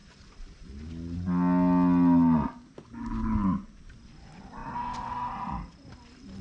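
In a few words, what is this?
cattle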